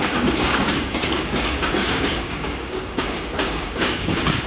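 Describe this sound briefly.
Loaded container freight wagons rolling past at low speed, their wheels clacking over rail joints in quick succession.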